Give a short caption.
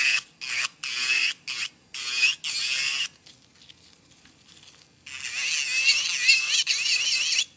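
Electric nail drill with a white ceramic cone bit grinding along the underside of an acrylic nail to clear out debris, a high-pitched whine and scrape that comes and goes in short bursts and longer passes as the bit touches and leaves the nail.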